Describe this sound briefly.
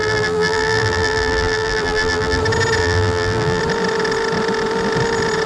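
ImmersionRC Vortex racing quadcopter's brushless motors and propellers whining steadily, heard from the onboard camera, the pitch wavering up and down as the throttle changes.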